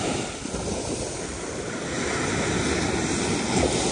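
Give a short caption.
Surf washing up on a beach, swelling and easing in waves, with wind on the microphone.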